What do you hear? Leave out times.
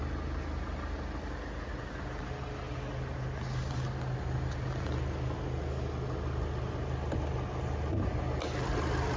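A 2018 Alfa Romeo Giulia's 2.0-litre turbocharged four-cylinder idling steadily in park.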